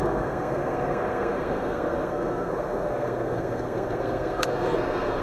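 Steady road and engine noise of a moving car, heard from inside the cabin through a dashcam's microphone, with one brief click about four and a half seconds in.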